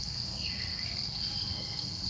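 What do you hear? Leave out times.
Steady, unbroken high-pitched drone of insects in chorus, with short faint chirps scattered here and there.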